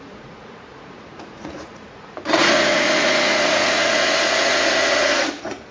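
Jigsaw cutting through a plywood panel: the saw starts sharply a little before the middle, runs steadily for about three seconds, then stops.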